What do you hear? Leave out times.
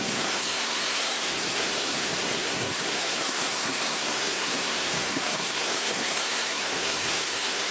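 Multi-tiered waterfall pouring over rock ledges into a pool: a steady, loud rush of falling water.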